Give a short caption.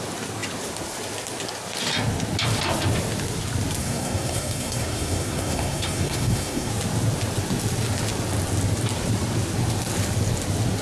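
Campfire crackling under meat sizzling in a wire grill basket: a steady hiss with scattered sharp pops.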